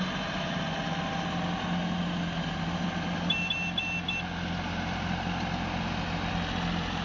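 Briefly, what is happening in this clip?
Diesel farm tractor engines running steadily.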